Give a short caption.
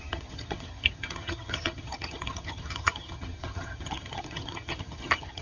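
A person chewing food, with many short clicks all through.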